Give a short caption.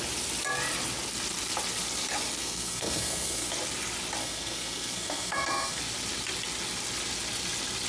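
Chicken pieces and green and red chillies sizzling in hot oil in a metal karahi, frying until the chicken turns white. A spatula stirring through them knocks sharply against the pan several times, one knock ringing briefly.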